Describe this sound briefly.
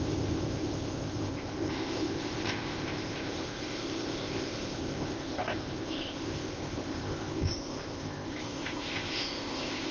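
Steady rushing hiss of chicken and tomatoes steam-frying under a metal dome lid on a flat iron tawa.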